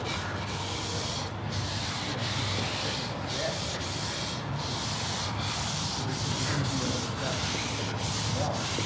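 Blue shop towel rubbed back and forth over a ridged end-grain white oak cutting board, wiping on cutting board oil. It makes a repeated hissing swish, roughly one stroke a second with short breaks between strokes.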